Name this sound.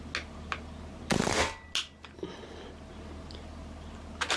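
air rifle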